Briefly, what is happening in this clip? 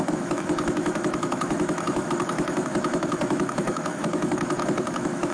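Sonification of the Vela Pulsar, a spinning neutron star: a fast, regular ticking over a steady hum.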